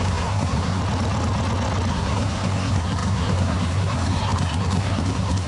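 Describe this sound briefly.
Harley-Davidson Sportster Ironhead XLCH's air-cooled V-twin idling steadily at about 1,000 rpm.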